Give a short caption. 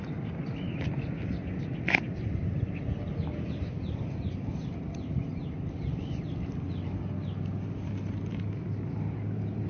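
Small birds chirping in quick runs of short, falling notes over a faint steady outdoor background.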